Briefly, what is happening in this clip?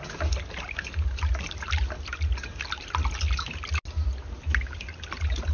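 Water splashing and sloshing in a stainless steel bowl as raw pork is washed and rubbed by hand.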